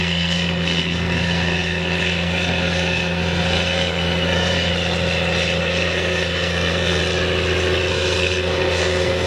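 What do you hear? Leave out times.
Diesel engine of a Caterpillar Challenger MT765B rubber-tracked tractor running steadily under load, pulling a seven-furrow reversible plough through the soil.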